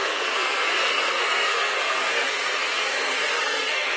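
Handheld hair dryer running steadily, blowing air through hair.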